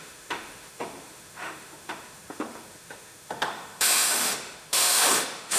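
Plastic wheel-well liner clicking sharply about twice a second as it is pushed into place in the fender. From about three and a half seconds in, a cordless power driver runs in short repeated bursts, fastening the liner's lower edge.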